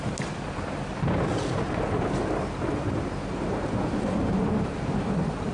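Thunder rumbling over steady rain, with a sudden loud clap about a second in and a second swell of rumbling a few seconds later.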